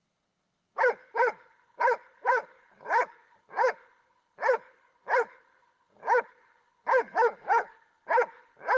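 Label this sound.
dog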